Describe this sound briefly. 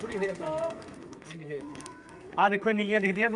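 A flock of domestic tippler pigeons cooing.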